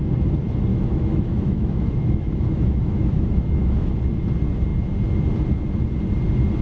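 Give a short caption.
Cabin noise of a Boeing 777-300ER's GE90 engines and wheels as the airliner rolls along the runway: a loud, steady rumble.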